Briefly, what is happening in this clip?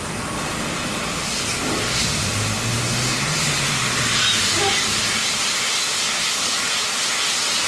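Shopping-basket washing machine running: a steady machine hum under a hiss of spraying water.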